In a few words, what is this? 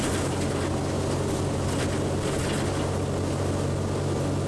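bus engine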